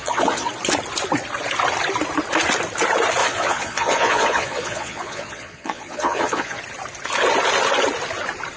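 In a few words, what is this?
water splashing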